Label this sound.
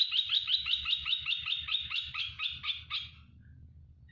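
bulbul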